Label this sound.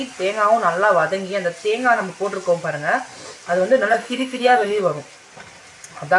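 frying food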